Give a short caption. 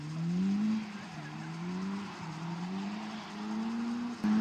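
Mitsubishi Lancer Evolution's turbocharged four-cylinder engine revving hard, its pitch climbing and dropping again and again as the driver works it through the gears.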